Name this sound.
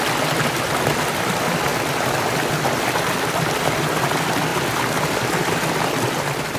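water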